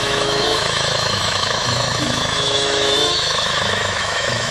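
Air-ambulance helicopter running on the ground with its main rotor turning: a steady high turbine whine over a rapid, even beat of the blades.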